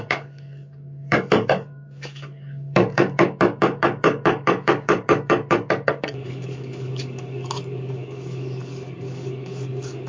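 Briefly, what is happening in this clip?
Carving chisel being struck in quick runs of sharp taps, with single taps between, as it cuts the outline of a design into walnut.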